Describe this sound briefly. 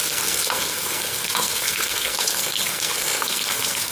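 A whole battered onion pakoda deep-frying in hot oil in a kadhai, sizzling steadily while hot oil is ladled over its top. A few sharp clicks cut through.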